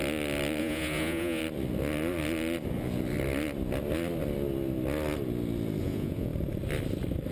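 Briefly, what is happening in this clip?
Pit bike engine revving hard, its pitch climbing and falling back over and over as the rider accelerates, shifts and eases off around a dirt motocross track, heard close up from a helmet-mounted camera.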